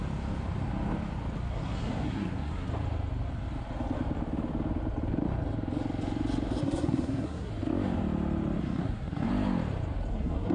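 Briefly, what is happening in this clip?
Motorcycle engine running at a steady pitch while riding.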